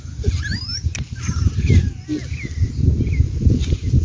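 Irregular rumbling and knocking from a phone's microphone being handled and rubbed as a toddler clambers over the person holding it, with a few faint high chirps over it.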